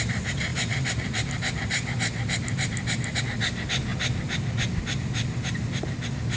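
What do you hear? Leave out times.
Cavalier King Charles spaniel panting hard while lying at rest: a fast, even run of short breaths, over a steady low hum.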